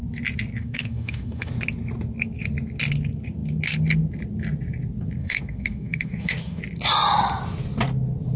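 Small candy wrapper on a PEZ candy pack crinkling and clicking as fingers handle it and work at opening it, with a louder rustle about three quarters of the way through. A faint steady low hum runs underneath.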